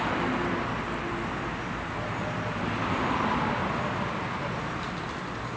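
Steady rushing outdoor background noise that slowly swells and eases, with a faint low hum near the start.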